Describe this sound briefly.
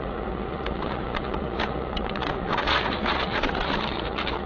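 Car engine running with a steady hum, heard from inside the cabin.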